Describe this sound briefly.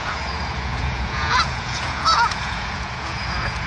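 Canada geese honking: scattered short calls from the flock.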